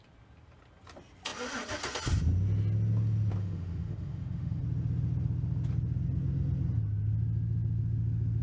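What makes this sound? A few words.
truck engine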